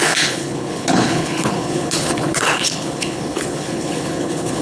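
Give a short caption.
Seasoning shaker bottles being handled.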